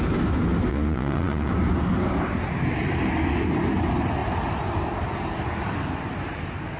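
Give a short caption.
Jet engines of a Boeing 757 airliner at climb power just after takeoff.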